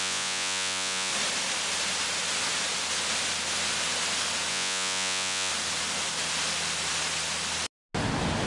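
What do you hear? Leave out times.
Waterfall rushing steadily, an even hissing wash of falling water.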